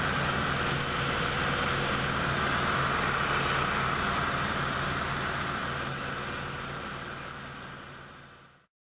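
Grumman F8F Bearcat's 18-cylinder Pratt & Whitney R-2800 radial engine and propeller droning steadily in flight with wind rush, heard from inside the cockpit. The sound fades out over the last few seconds and goes silent about eight and a half seconds in.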